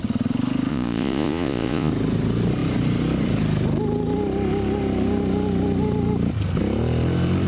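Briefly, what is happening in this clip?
Dirt bike engine running close by under throttle.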